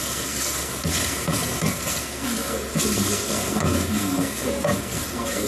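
Canned tuna frying with a steady sizzle in a nonstick pan while it is stirred and scraped with a plastic spatula, which knocks sharply against the pan about six times, loudest near the end. The tuna is being fried until its liquid has cooked off and it turns dry.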